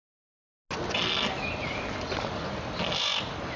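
Dead silence for about a second, then the faint background hiss of an amateur video's own soundtrack. It has two brief noisy rustles in it, one soon after it starts and one near the end.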